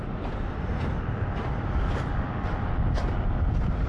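Wind rumbling on the camera microphone, with footsteps on sand about twice a second as he walks.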